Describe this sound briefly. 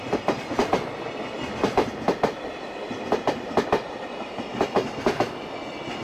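JR Freight container train's flat wagons rolling past.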